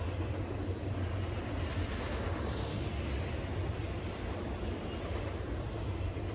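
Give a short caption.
Long double-stack intermodal freight train passing at speed: the steady rolling rumble of its steel wheels on the rail, car after car.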